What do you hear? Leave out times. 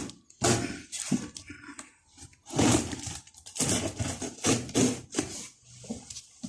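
Packing tape on a cardboard carton being slit with a knife blade and torn away: irregular scraping, tearing and crackling with occasional dull knocks on the box.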